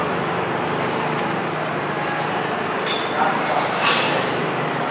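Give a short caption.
Night street ambience: scattered voices of people talking, a steady low hum, and occasional knocks and clatter.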